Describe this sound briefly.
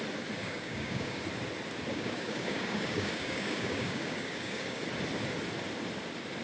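Steady wash of surf on a sandy beach, with wind noise on the microphone.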